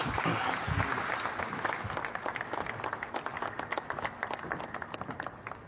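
Applause from a seated audience: dense clapping at first, thinning about halfway through to scattered single claps that die away near the end.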